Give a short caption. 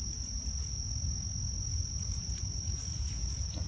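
Insects trilling in one steady, unbroken high-pitched tone, over a low rumble.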